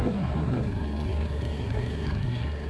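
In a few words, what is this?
car engine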